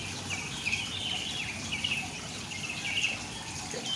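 Small birds chirping in the background, a run of short high chirps repeating about two to three times a second, over a low steady hum.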